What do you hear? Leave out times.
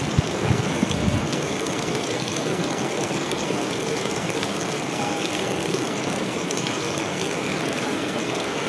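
Heavy rain falling steadily on wet ground and puddles.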